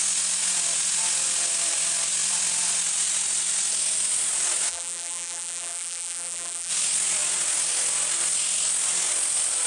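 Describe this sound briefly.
Maktec circular saw cutting through a piece of wood.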